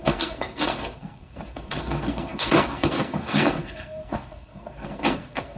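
Cardboard tea-bag box being torn open along its top flap: scattered cardboard scrapes, rustles and clicks, with one sharp crack about two and a half seconds in.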